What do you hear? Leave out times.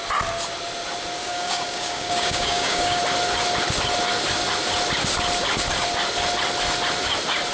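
Kärcher wet-and-dry vacuum cleaner running with a steady whine and hiss of suction as its nozzle is drawn over a car seat's fabric upholstery.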